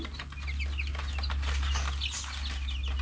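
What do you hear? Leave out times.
Young chicks peeping while pecking feed from a plastic tray.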